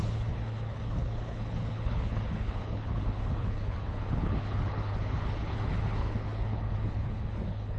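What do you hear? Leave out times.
Heavy diesel truck noise.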